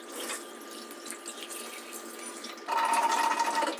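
Close-miked eating sounds: a fork clicking on the plate at the start, then wet chewing and mouth sounds of fried aloo chop and noodles, with a louder noisy stretch of about a second near the end.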